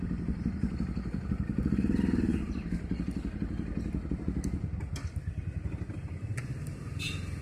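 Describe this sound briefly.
A small engine running steadily, swelling louder a few times.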